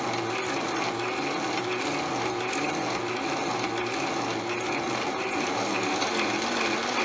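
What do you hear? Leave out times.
Modified toy washing machine's small electric motor turning the drum through a wash with water, a steady whining run.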